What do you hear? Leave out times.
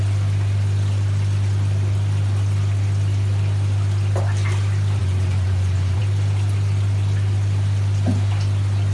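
Aquarium air stone bubbling and water trickling over a steady low hum, with a few faint scattered ticks.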